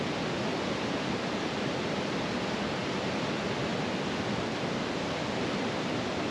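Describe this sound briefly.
Rapids of the Niagara River above the falls, rushing steadily.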